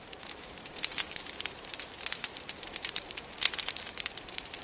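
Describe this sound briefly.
Large pile of dry tree branches burning, with a steady hiss of flames and many sharp crackles and pops.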